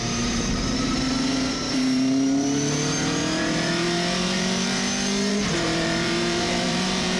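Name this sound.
race truck engine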